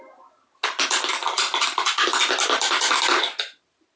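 Glue slime being stirred with a popsicle stick and poked by hand as activator is mixed in: a dense run of quick sticky clicks starting about a second in, stopping briefly near the end, then starting again.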